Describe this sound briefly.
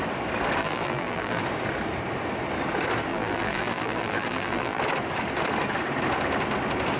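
Street traffic heard from inside a moving vehicle.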